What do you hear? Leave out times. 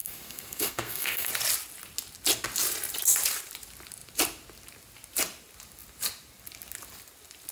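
Clear slime mixed with glitter and floam beads, stretched and pulled apart by hand, giving irregular sticky crackles and small pops. The crackling comes in denser bursts several times, with quieter stretches between.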